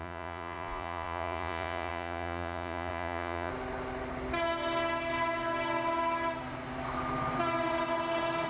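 WDG 3A diesel locomotive's ALCO 16-cylinder engine running under load as it approaches, growing louder. Its air horn sounds twice: one blast of about two seconds halfway through, then another near the end.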